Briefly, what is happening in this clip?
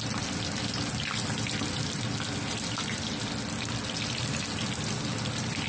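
Fish frying in hot oil in a pan.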